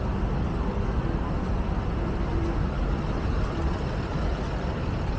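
City street traffic: a steady rumble of cars and other vehicles passing on a busy downtown avenue.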